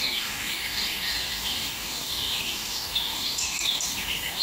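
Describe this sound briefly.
Birds chirping and twittering in a continuous chorus.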